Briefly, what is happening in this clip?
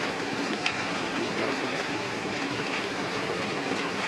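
Eidal Model 100 vertical grinder running steadily while grinding wood, its rotor belt-driven by a 100 hp electric motor. It makes a continuous dense clatter of many small ticks as chips are thrown out of the discharge chute.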